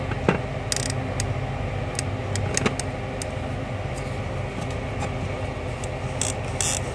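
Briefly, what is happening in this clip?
Steady low room hum with scattered clicks and short rustles of a phone camera being handled, in two clusters.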